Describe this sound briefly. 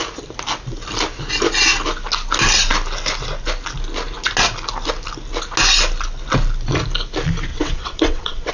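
A woman chewing a mouthful of stir-fried chicken gizzards with basil and rice close to the microphone. The sound is irregular crunches and wet mouth clicks, coming in bunches.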